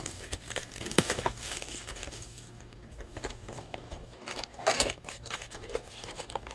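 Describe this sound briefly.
Plastic wrapping and foil being torn open and crinkled on a sealed box of Panini Preferred trading cards, with cardboard and cards rustling and tapping as they are handled.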